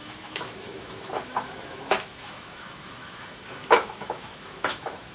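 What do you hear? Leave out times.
Paper-crafting supplies being handled.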